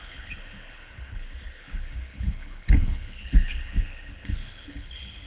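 Dull low thumps close to the microphone, loudest about two and a half seconds in, as the camera is handled and set down. Behind them, badminton play on a wooden gym floor: short shoe squeaks and faint shuttlecock hits.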